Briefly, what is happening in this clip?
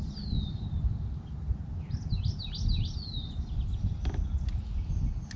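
A songbird singing quick, falling chirped phrases in two bouts over a low, steady rumble.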